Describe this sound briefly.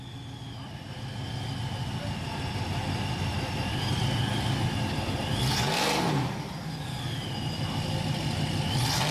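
2011 Ram 1500 pickup idling.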